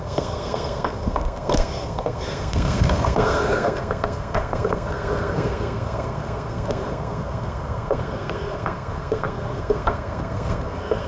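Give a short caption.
Scattered light clicks and taps of a plastic motorcycle handlebar switch housing being handled and pressed together.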